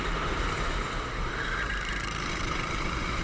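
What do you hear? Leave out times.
Onboard sound of a twin-engined Prokart racing kart at race pace, the engines' revs rising and falling through the corners, with wind noise on the microphone.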